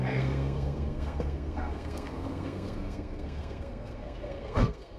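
Road traffic passing while riding a bicycle along a busy street, with a car engine going by early on. A brief loud thump comes about five seconds in.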